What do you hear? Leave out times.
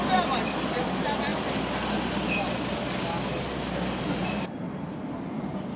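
Street ambience.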